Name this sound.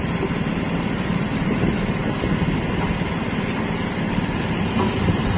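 combine harvester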